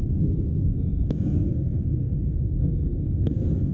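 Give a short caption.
Aerial fireworks display: many shells bursting in quick, irregular succession, with sharp bangs over a steady low rumble.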